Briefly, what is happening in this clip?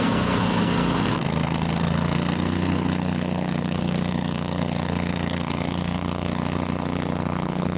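Honda iGXV800 V-twin engine of a Stella URS100 tracked rotary brush mower running at high revs under load, its blade engaged and mowing through bracken.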